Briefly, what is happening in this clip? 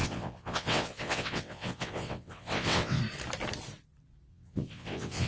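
Plastic packaging pouch crinkling and rustling as it is handled and opened.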